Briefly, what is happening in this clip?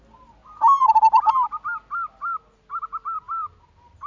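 Male zebra dove (perkutut) singing.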